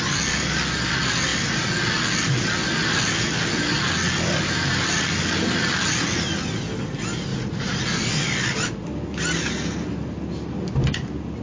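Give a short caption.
Toy remote-control car's small electric drive motor and gears whirring.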